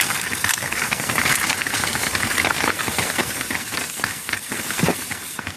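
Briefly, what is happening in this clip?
Mountain bike rolling over a rocky, stony trail: a steady rough crunching of tyres on loose stones, dotted with many sharp clicks and knocks from the rocks and the rattling bike.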